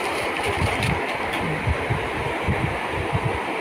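Clear plastic wrapping crinkling and rustling as a packaged item is handled and unwrapped, with irregular soft low bumps and a few sharp clicks from the handling.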